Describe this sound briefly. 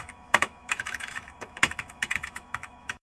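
Computer keyboard typing.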